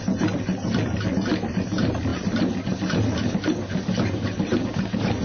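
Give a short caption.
Many djembes and other hand drums played together in a drum circle: a dense, continuous groove of quick hand strikes over a deep, full low end.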